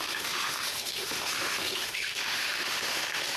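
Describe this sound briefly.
Tap water pouring into a basin of vegetables, splashing steadily.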